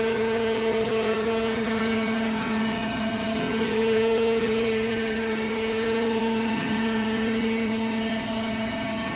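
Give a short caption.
Horizontal cardboard baling machine running.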